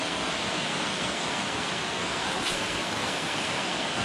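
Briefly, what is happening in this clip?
Steady rushing noise of a small river's flowing water.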